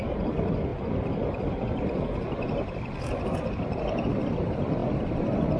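Wind rushing over an action camera's microphone with tyre noise on asphalt as a bicycle descends at speed: a steady low rumble. Two faint short high ticks come a little under three seconds in.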